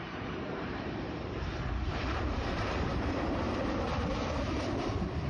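Boeing 737 jet airliner passing low overhead on final approach, its engine noise a heavy rumble that swells to a peak about halfway through, then eases a little.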